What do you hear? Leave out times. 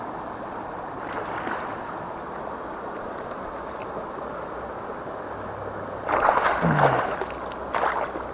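Northern pike thrashing and splashing in shallow water as it is landed at the bank, over the steady rush of the river.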